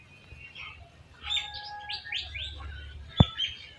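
Small birds chirping: a quick run of about five short, falling chirps about halfway through, and more chirps near the end. A single sharp click comes shortly before the end.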